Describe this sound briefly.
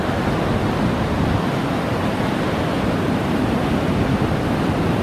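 Waves of the Saint Lawrence breaking over shoreline rocks and washing up onto the sand in a continuous surf, getting louder and softer a few times.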